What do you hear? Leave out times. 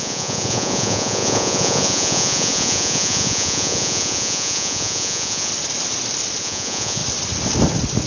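Heavy thunderstorm rain pouring steadily.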